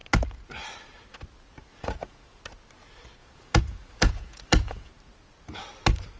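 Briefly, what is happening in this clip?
Hatchet chopping wood.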